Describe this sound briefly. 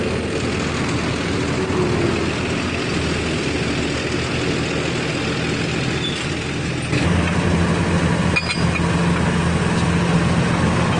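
Heavy tow truck's diesel engine idling steadily.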